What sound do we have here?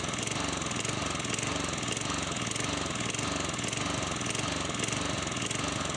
Sound effects > Other mechanisms, engines, machines
2007 era Briggs & Stratton Quantum 65 starting, sputtering, running and shutting off. This engine will most likely be parted (if there is anything good to part, honestly), since the valve seats are shot (hence the popping noises) and so is the cylinder. Recorded with my phone.
pop, sputter, engine, lawnmower, stall, lawn, run, starting, start, 4stroke, backfire, four-stroke, fourstroke, motor, machine, mower, stop